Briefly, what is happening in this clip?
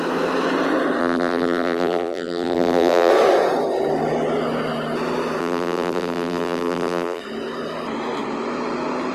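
JCB 3DX backhoe loader's diesel engine working under load as the front loader bucket pushes soil.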